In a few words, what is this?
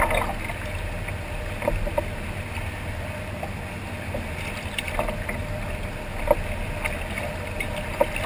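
fish splash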